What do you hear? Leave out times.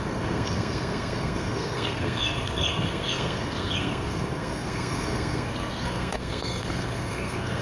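Blue-and-gold macaw's beak knocking and biting at the camera: sharp clicks, singly and in small clusters.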